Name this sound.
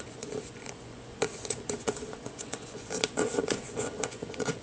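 paper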